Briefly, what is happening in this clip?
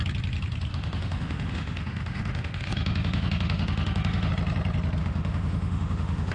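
Cruiser motorcycle V-twin engines running with a fast pulsing beat.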